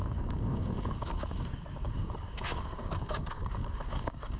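Mountain bike riding fast down a rough dirt trail. Wind buffets the camera microphone in a constant low rumble, and the chain and frame rattle and knock over roots and bumps, with brush swishing past.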